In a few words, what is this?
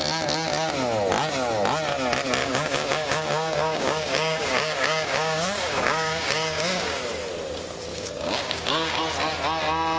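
RC car engine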